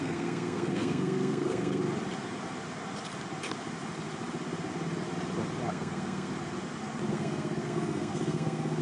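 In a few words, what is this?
vehicle engine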